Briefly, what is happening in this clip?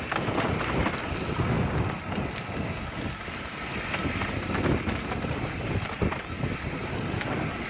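Mountain bike rolling down a dry, rocky dirt trail: a steady rush of tyre noise on dirt, broken by many short knocks and rattles as the bike goes over rocks and bumps.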